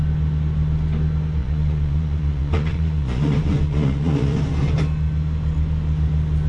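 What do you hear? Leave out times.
Heavy diesel construction equipment running steadily nearby, a deep continuous engine drone, with scattered knocks and clanks from the machines at work.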